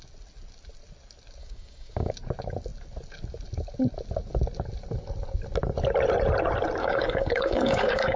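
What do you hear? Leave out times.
Muffled underwater noise of water moving around a camera's waterproof housing: a low rumbling and gurgling with scattered knocks.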